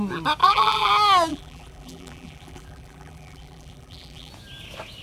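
A lion cub's bleating mew: a short cry and then a longer one that rises and falls, over about one and a half seconds in. Faint rustling follows.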